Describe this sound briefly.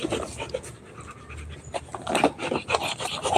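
Rottweiler panting with quick, short breaths, winded from running after a ball.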